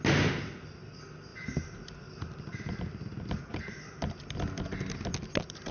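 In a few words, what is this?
impacts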